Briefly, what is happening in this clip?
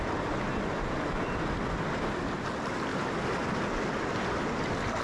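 Steady rushing of a shallow, rocky river's current.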